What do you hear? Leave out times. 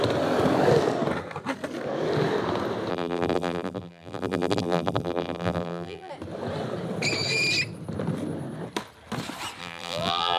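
Skateboard wheels rolling and carving on a wooden vert ramp, a steady rumble that swells and fades with each pass.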